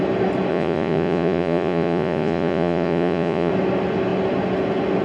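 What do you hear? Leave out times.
Steady cabin drone of a Bombardier CRJ-200 regional jet taxiing, its twin rear-mounted GE CF34 turbofans at idle, with an even low hum throughout.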